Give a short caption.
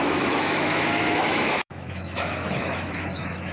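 A wheel loader's diesel engine works under heavy load amid a loud, continuous grinding and scraping of rock and metal.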